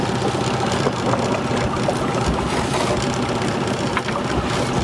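Dinghy's outboard motor idling steadily.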